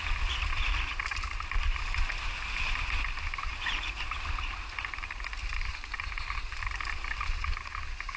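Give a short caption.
Steady wind rumble on the microphone and tyres running over a rocky dirt singletrack as a bike descends, with frequent short jolts and rattles from bumps.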